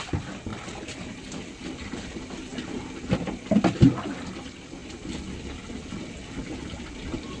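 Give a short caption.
Water splashing onto a concrete floor as it is poured from a plastic dipper, with a few louder splashes and runs of quick sharp ticks.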